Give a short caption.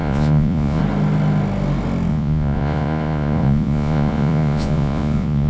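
Honda Civic rally car's engine running while the car stands still, heard from inside the cabin.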